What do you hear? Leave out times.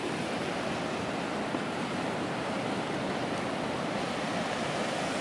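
Ocean surf breaking against rocky cliffs in a narrow sea gorge: a steady rushing wash of white water.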